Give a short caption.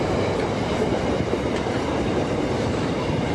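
Container wagons of a freight train rolling past at speed: a steady loud rumble and clatter of steel wheels on rail.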